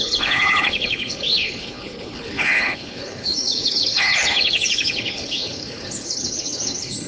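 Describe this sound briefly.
Woodland songbirds singing: repeated rapid high trills, with short sharp calls sweeping down in pitch between them, over a faint steady hiss of background noise.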